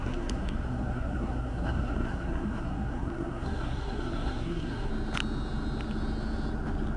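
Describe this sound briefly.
Mercedes-Benz Citaro city bus engine idling steadily while stationary, with a few sharp clicks.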